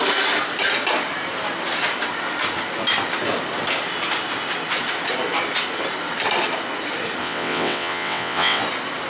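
Kitchen clatter: ceramic bowls, chopsticks and utensils clinking and knocking against each other and a stainless steel counter, a scattered series of short sharp clicks over a steady background hiss.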